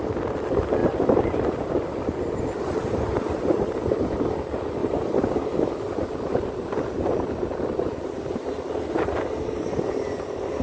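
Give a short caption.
Yamaha motor scooter's engine running steadily while riding.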